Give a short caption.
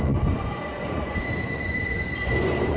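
E001 series TRAIN SUITE Shiki-shima rolling slowly over the station tracks, wheels rumbling, with a high wheel squeal that comes and goes.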